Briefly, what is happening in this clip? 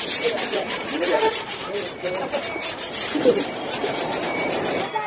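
Sandpaper rubbed back and forth by hand over a car's painted steel bonnet: a dense, scratchy scraping, made while sanding down old, flaking paint to prepare the panel for repainting.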